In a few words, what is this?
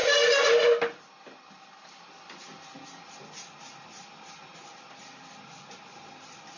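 broom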